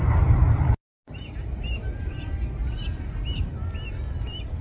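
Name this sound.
train; goslings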